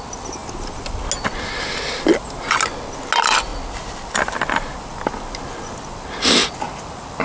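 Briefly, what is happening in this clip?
Stainless steel camp pot with a cafetière plunger top being handled.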